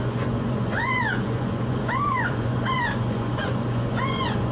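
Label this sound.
kitten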